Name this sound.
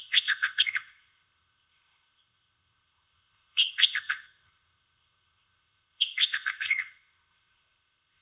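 bulbul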